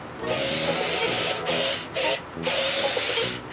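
MiBro Supabad toy robot's small electric drive motor whirring as it rolls along on its tracks, in several short runs with brief pauses between them.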